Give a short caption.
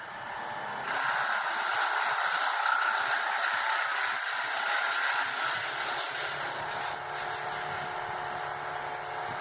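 Engine and hydraulics of a 70-ton mobile crane working as it lifts a cut tree top on its jib: two brief rises in engine speed.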